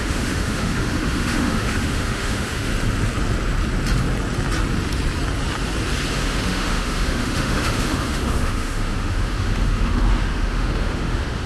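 Steady city street traffic in the rain: vehicles passing with a low rumble and a constant hiss, swelling a little about nine and a half seconds in.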